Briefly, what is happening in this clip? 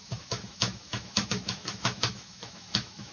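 Soft pastel stick scratching and tapping on pastel-primed matte board in quick, short strokes.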